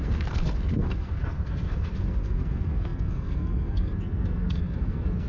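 Steady low rumble of wind and rubbing on a camera strapped to a walking dog's harness, with a few sharp clicks and a creak about half a second in, as of a chain-link gate latch.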